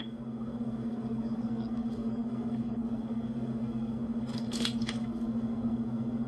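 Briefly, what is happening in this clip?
Steady low electrical hum, with a few light taps and clicks as half and half is spooned from a measuring spoon into raw eggs in a plastic bowl.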